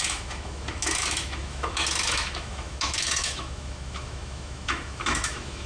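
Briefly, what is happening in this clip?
Hand socket ratchet wrench worked in repeated short strokes.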